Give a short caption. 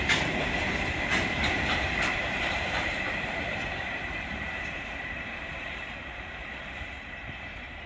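Freight train wagons rolling past on steel rails.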